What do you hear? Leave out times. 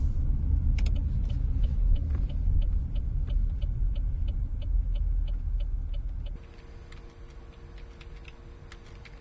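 Deep low rumble, as inside a moving car.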